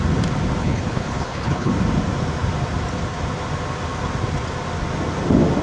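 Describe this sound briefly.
Storm wind rushing and buffeting the microphone in a steady, rumbling noise.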